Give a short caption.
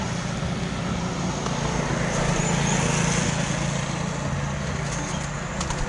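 Steady low engine hum of a vehicle or motor running nearby.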